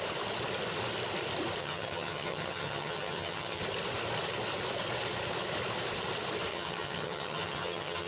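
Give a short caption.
Partly frozen brook babbling steadily over rocks between shelves of ice and snow.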